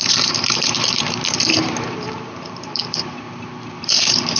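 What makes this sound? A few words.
cellophane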